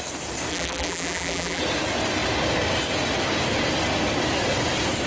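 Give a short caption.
Freight cars (tank cars and covered hoppers) rolling past close by: a steady rumble and clatter of steel wheels over the rail joints.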